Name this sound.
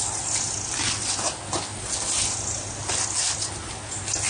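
plant pots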